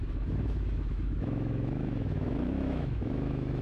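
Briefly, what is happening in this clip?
Honda Africa Twin CRF1100 DCT's parallel-twin engine under off-road riding, revving up and down as the throttle opens and closes.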